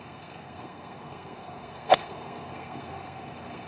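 A golf club strikes the ball from the fairway: a single sharp crack about two seconds in, heard over a faint, even outdoor hush.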